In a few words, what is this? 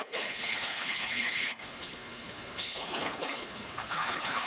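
rip saw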